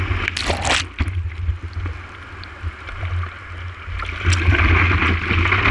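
Surf whitewater rushing and splashing over a surfboard-mounted GoPro, with a steady low rumble of water and wind on the camera housing. A loud splash comes about a second in, the water goes quieter through the middle, and the rushing builds again near the end.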